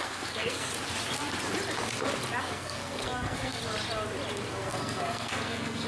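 Horses' hoofbeats on soft dirt arena footing, with people's voices talking in the background and a sharp click a little over one and a half seconds in.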